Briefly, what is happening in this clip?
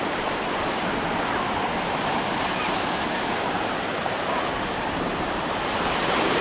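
Ocean surf washing onto a beach: a steady rush of breaking waves that swells louder a few times, with some wind buffeting the microphone.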